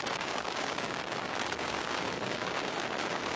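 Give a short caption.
Steady rush of wind over the camera microphone on a motorcycle moving at road speed, the engine lost in the noise.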